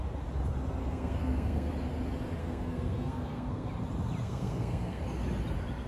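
Steady city road traffic: cars driving past, a continuous engine and tyre rumble.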